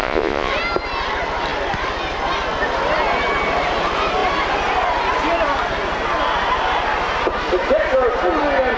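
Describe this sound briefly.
A crowd of spectators talking over one another.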